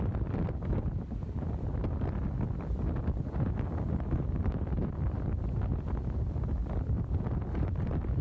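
Strong storm wind buffeting the microphone in continuous rumbling gusts, over the rush of heavy surf breaking against a harbour wall.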